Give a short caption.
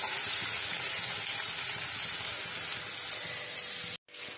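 Sliced onions sizzling in hot oil in a frying pan while they are stirred with a wooden spatula, with a few faint scrapes.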